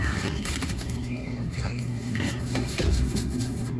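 Pokémon trading cards sliding and rubbing against each other as a freshly opened pack is flipped through by hand, with a sharper card click about three seconds in.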